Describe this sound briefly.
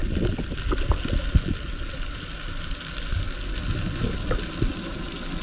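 Underwater sound picked up through a camera housing: water rushing and gurgling around the diver as he swims, with scattered clicks and knocks and a steady high hiss.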